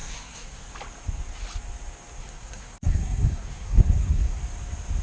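Wind buffeting the microphone: a low rumble that jumps louder about two and a half seconds in, with a few faint clicks.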